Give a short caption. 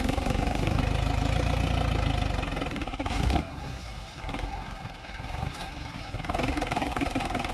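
Sonalika DI 750 tractor's diesel engine labouring under load as the tractor climbs a steep sandy slope.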